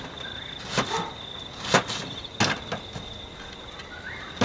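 Kitchen knife slicing an onion on a plastic cutting board: five irregular knocks of the blade on the board, the loudest near the end. A steady, pulsing high insect trill runs underneath.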